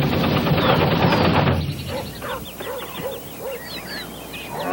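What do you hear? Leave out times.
Old pickup truck engine running.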